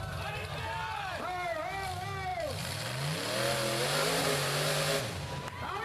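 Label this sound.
buggy engine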